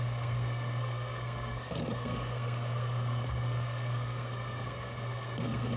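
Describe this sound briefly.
Maxtor DiamondMax 17 160 GB 7200 RPM hard drive running, its spindle giving a steady hum with the odd buzz that is normal for this model.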